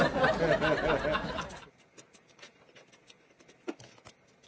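A stifled, muffled laugh for about the first two seconds. Then quiet with faint clicks of eating and chopsticks, and one sharper click about four seconds in.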